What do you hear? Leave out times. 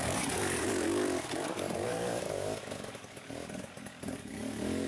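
Enduro dirt bike engines revving and pulling hard on an off-road trail, the pitch rising and falling with the throttle.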